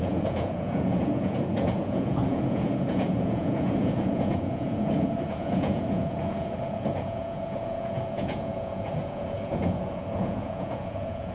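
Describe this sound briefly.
Running noise inside a Keisei new AE-type Skyliner car at speed: a continuous rumble of wheels on rail.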